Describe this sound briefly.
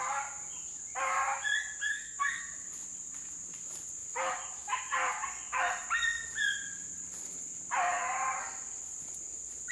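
A pack of hunting hounds baying and barking in chorus while running a track, with several dogs' calls overlapping almost without a break.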